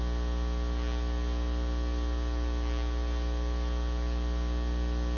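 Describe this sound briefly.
Steady electrical mains hum in the audio feed: a low hum with a ladder of higher steady tones above it and a faint hiss, unchanging throughout.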